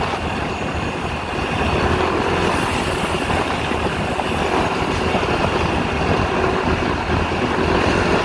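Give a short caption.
Motorcycle being ridden at a steady pace, its engine running steadily under road and wind noise.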